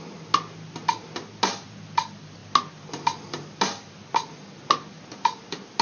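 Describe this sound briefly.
A simple drum beat from the GarageBand iPad app's classic studio kit, playing faintly through the iPad's small speaker.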